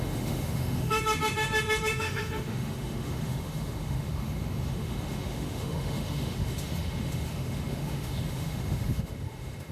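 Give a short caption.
Street traffic rumbling steadily, with vehicle horns honking several times.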